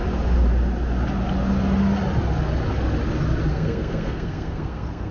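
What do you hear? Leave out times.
Street traffic with a heavy vehicle passing close.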